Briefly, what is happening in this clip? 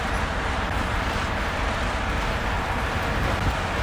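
Steady road and engine noise inside a car's cabin at highway speed, mostly a low rumble of tyres on the road.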